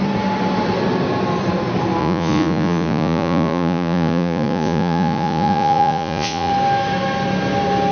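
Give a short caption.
Electric suburban train running alongside the platform: steady motor hum and whine with wheel and rail noise.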